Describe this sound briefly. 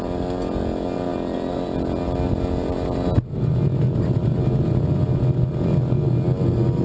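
Radio-control model jet's turbine engine starting.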